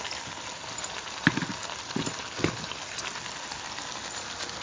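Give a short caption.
Food sizzling steadily as it fries in hot oil in a pan, with a few sharp clicks and knocks scattered through.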